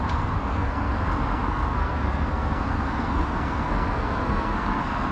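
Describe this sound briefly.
Steady loud rumble of a moving train.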